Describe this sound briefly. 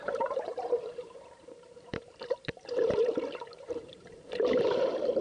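Water sloshing and gurgling around an underwater camera submerged in shallow sea water, coming in irregular surges with scattered sharp clicks and knocks.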